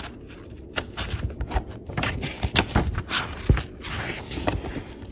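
Paper pages of a paperback picture book being turned by hand: a series of irregular paper rustles and flips.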